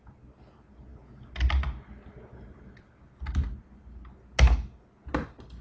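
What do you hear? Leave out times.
Typing on a computer keyboard.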